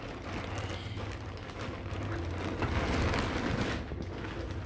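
Clear plastic wrapping crinkling and rustling as a folded ring light is pulled out of it, loudest about three seconds in.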